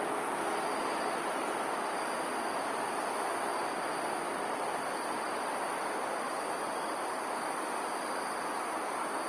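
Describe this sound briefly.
Dusk insect chorus of several steady high-pitched drones, one of them pulsing, over a continuous distant city rumble.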